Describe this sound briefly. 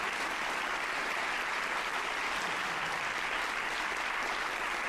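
Audience applauding steadily: dense, even clapping in thanks at the close of a talk.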